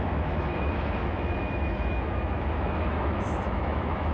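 Distant jet aircraft at an airport: a steady low rumble and hiss, with a faint high engine whine for the first three seconds or so.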